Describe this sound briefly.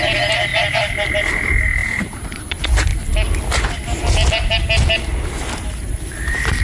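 Frogs calling in rain-flooded grass: a chorus of rapid, pulsed croaks.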